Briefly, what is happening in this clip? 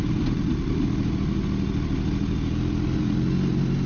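BMW K1200R inline-four motorcycle engine running at low revs through a bend, with wind noise on the microphone.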